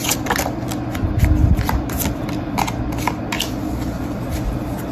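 A deck of oracle cards being shuffled by hand: irregular crisp clicks and flicks of card edges, with a low knock about one and a half seconds in.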